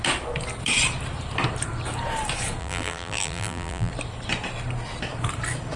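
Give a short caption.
Spoons and forks clinking and scraping on plates and bowls while eating, with a few sharp clinks over a low steady hum.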